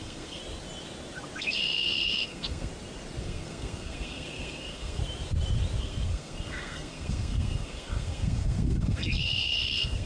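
Outdoor swamp ambience: a bird gives two short buzzy trills about eight seconds apart over a faint, steady high trilling. Low wind rumble on the microphone comes in about halfway through.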